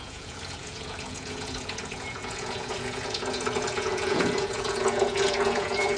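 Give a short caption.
Water running from a tap.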